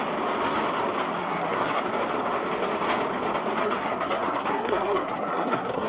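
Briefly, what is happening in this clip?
B&M wing coaster train running the course at speed: a loud, steady rush of wheels on the steel track and wind.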